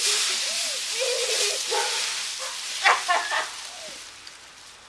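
Wordless cries and squeals of people playing in a pile of dry leaves, over the crunchy rustle of the leaves being thrashed about. A burst of loud, high squeals comes about three seconds in, then it quietens.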